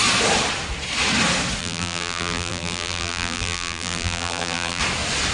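Steel hand trowel scraping across a wet cement floor as red oxide is spread. It makes gritty, hissing strokes about once a second.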